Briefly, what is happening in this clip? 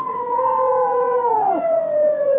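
A cocker spaniel howling along to an ambulance siren.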